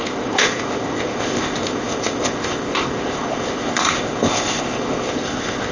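Light clicks and taps of plastic paint cups and stir sticks being handled, four or five over a few seconds, the sharpest about four seconds in, over a faint steady hum.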